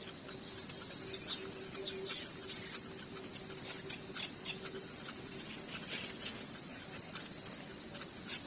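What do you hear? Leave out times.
Steady high-pitched insect trilling, like a cricket.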